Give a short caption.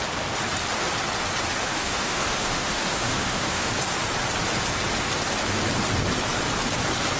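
Steady heavy rain falling and splashing on wet pavement, a dense, even hiss. A low rumble swells up briefly several times.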